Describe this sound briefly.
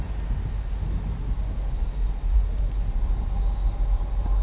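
Steady, high-pitched chorus of crickets over a low, steady rumble.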